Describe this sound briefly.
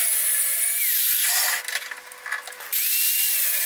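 Angle grinder with a thin cutoff disc cutting through a steel pipe clamped in a vise.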